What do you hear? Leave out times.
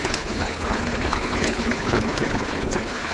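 Mountain bike rolling fast down a rocky dirt trail: tyres crunching over loose gravel and rock with frequent sharp clicks and rattles of the bike, over a steady low rumble.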